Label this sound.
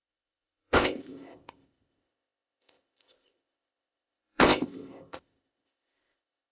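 rifle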